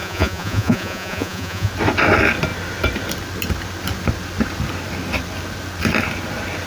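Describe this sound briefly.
Close-up eating sounds: chewing, with a knife and fork clicking and scraping on a plate as a pancake is cut, in scattered short clicks.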